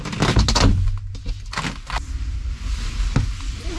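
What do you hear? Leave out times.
Camping gear and bedding being shifted about inside a pop-up truck-bed camper.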